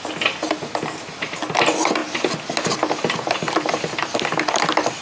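Router table lift being height-adjusted by its hand crank: a continuous run of small, irregular mechanical clicks and ticks as the crank turns the lift's adjusting shaft.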